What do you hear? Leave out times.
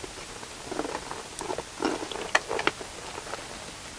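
Irregular small clicks, taps and rustles of wires, plastic connectors and hoses being handled and pushed through a kick panel opening.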